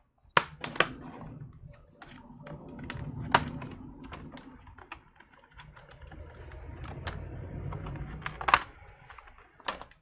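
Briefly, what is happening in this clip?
Clicks, taps and knocks of a laptop's plastic case and screws being handled during reassembly.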